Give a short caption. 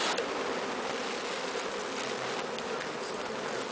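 Honey bee swarm buzzing: a dense, steady hum of many bees as they crawl over a sheet into a new hive.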